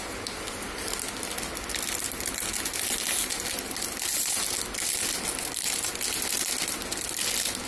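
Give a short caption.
Wrapping crinkling and rustling in irregular bursts as hands unwrap a set of bangles.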